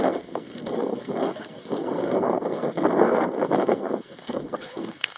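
Footsteps crunching and dry brush rustling against legs while walking through dry scrub, in an irregular run of noisy steps that eases off about four seconds in.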